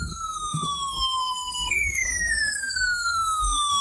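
Midland ER310 emergency weather radio sounding its alert tone after a false activation, the tone glitching: instead of holding steady it slides slowly down in pitch, jumps back up about two seconds in and slides down again, getting louder toward the end.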